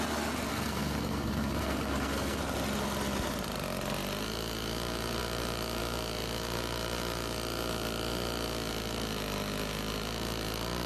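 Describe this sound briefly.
Snapper 3200 single-stage snowblower's 3 HP Tecumseh engine running under load as it augers through deep snow and throws it. The engine note sags and recovers several times as it digs in.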